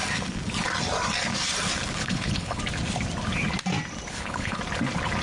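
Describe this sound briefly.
Curry cooking in a steel karahi over a wood fire: a steady sizzling, bubbling hiss while a metal ladle stirs.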